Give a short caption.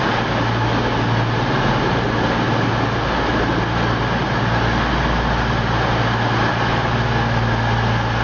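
CrossCountry Voyager diesel multiple unit's underfloor diesel engines running with a steady low drone.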